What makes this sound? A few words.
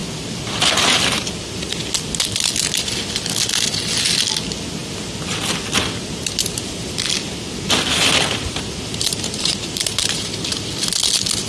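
bread tearing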